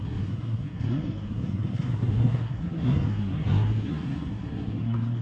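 Small motorcycle engine pulling a sidecar cart at low speed, its note picking up briefly about three seconds in.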